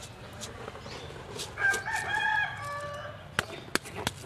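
A rooster crowing once, a held, pitched call lasting about a second and a half, followed by a few sharp clicks near the end.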